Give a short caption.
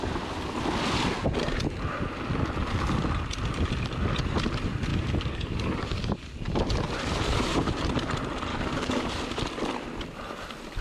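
Wind rushing over an action camera's microphone as a downhill mountain bike descends a dirt trail, with the tyres rolling over dirt and gravel and the bike rattling and knocking over bumps.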